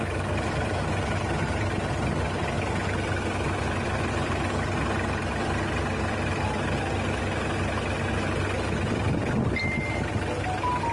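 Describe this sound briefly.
Car engine idling roughly, running steadily with an uneven low pulse; the rough idle is the fault being shown.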